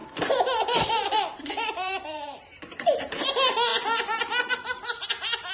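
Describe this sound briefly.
A baby boy laughing in repeated belly laughs, with a woman laughing loudly along with him.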